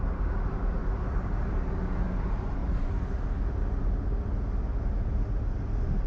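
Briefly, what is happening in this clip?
Steady driving noise of a car on the road: a low rumble of tyres and engine hum, with no sharp events.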